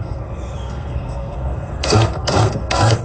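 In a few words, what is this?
ratchet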